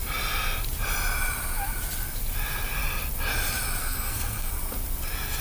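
A man breathing audibly through his nose close to the microphone, in a steady run of short breaths, each about half a second to a second long.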